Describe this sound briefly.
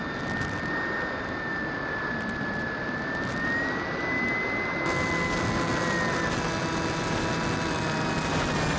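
Drifter ultralight aircraft engine and propeller running steadily, heard from the open cockpit over wind noise. Its pitch shifts several times as the throttle is changed during a low descent.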